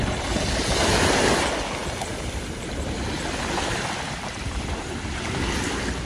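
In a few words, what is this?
waves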